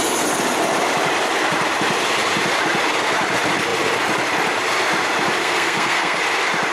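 State Railway of Thailand passenger coaches rolling past close by: a steady rumble of steel wheels on the rails with repeated clicks and knocks from the wheels, easing slightly near the end as the train moves away.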